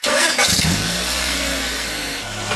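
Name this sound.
car engine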